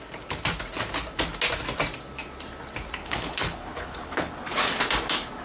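Irregular sharp clicks and knocks of a Sony DSR-PD170P camcorder's handle and body being handled and fitted together, in a cluster about half a second in and another near the end.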